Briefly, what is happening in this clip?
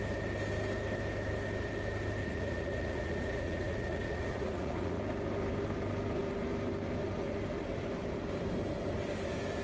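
A 1400-watt electric water blaster running, its jet driving a turbine and axial flux generator at full speed: a steady hiss and hum with a high whine.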